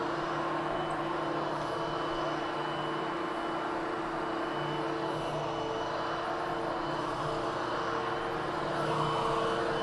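Upright vacuum cleaner running steadily as it is pushed over cut-pile polyester carpet: an even motor hum and whine over the rush of suction and the brush roll. It grooms the pile of freshly cleaned carpet and gets a little louder near the end.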